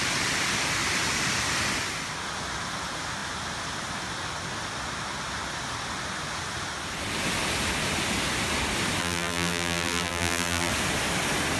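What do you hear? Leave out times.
Athabasca Falls, a powerful 80-foot waterfall, with its mass of churning water making a loud, steady rush. The sound shifts abruptly in loudness and tone several times.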